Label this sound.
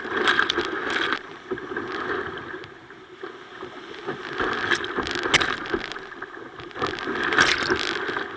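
river rapids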